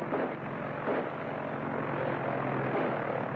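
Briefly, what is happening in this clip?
Propeller engine of a biplane droning steadily, under the heavy hiss of an old film soundtrack, with a few short louder bursts along the way.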